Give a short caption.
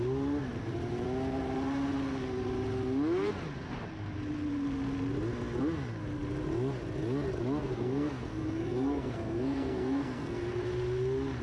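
Arctic Cat Crossfire 1000R snowmobile's two-stroke twin engine running through a loud GGB aftermarket exhaust can. The revs rise and fall with the throttle, with four sharp rev-ups along the way.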